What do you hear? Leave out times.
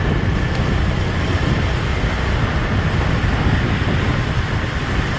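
Steady low wind rumble on the microphone of a camera mounted on a moving vehicle, with road and engine noise underneath.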